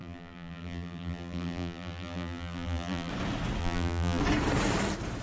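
A car driving past on a dirt road: engine hum and tyre noise on the dirt, growing louder to a peak about three-quarters through.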